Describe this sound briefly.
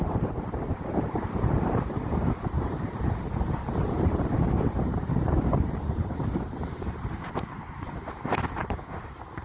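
Wind buffeting the microphone.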